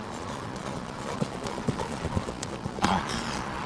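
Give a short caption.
Footfalls of a football player sprinting on artificial turf, coming as a run of dull thuds.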